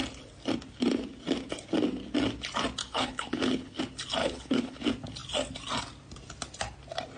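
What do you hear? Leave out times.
Close-up crunching of hard ice being bitten and chewed: a fast, irregular run of crisp cracks and grinding.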